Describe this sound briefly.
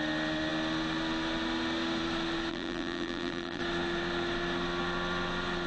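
Motorcycle engine running hard on a track lap, heard from an onboard camera.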